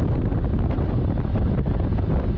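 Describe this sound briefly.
Steady, loud wind noise rushing over the microphone of a camera on a moving motorcycle, drowning out most of the engine.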